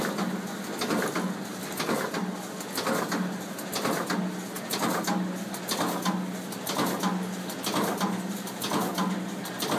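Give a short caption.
Booklet finishing line, a saddle stitcher with an in-line Trim & Perf trimming and perforating unit, running in production.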